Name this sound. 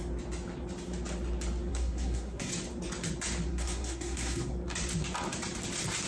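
handling noise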